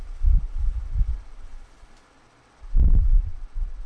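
Low, irregular thumps and rumbling of handling noise, with a louder knock and rumble about three seconds in.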